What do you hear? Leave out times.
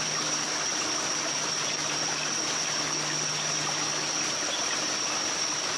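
Steady forest ambience: an even hiss like running water under one continuous high-pitched whine, with a faint low hum that comes and goes.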